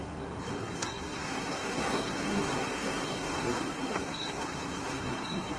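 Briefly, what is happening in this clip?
Steady outdoor wind-and-surf rushing.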